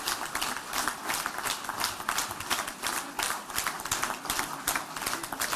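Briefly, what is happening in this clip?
A large crowd applauding at the close of a speech: dense, sustained clapping that doesn't let up.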